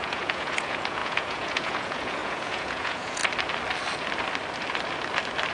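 A large wooden structure burning: the steady rush of big flames with frequent sharp crackles and pops of burning timber.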